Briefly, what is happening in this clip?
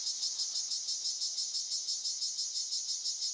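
Cicada singing: a continuous, high-pitched buzzing whine with a fast, even pulse running through it.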